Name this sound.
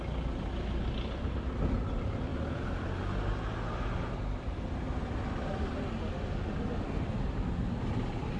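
road traffic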